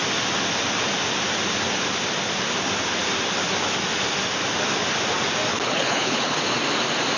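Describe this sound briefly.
Steady rush of a mountain torrent cascading through a narrow rock gorge.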